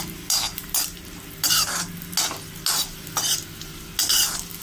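A steel spoon stirring raisins in hot ghee in a black kadai, scraping the pan roughly twice a second, with the raisins sizzling as they fry.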